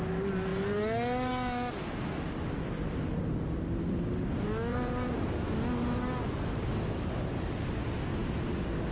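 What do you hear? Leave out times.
2009 Arctic Cat Crossfire 1000 snowmobile's two-stroke twin engine running loud through an aftermarket GGB exhaust can while riding. Its pitch sags and climbs with the throttle.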